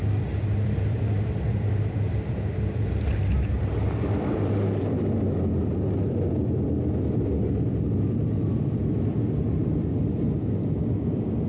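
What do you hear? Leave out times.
Cabin noise of a turboprop airliner landing: a steady drone of engines and propellers with a thin high whine.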